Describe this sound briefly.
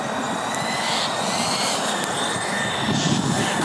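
Freewing MiG-29 RC jet's twin electric ducted fans running with a thin whine on landing approach.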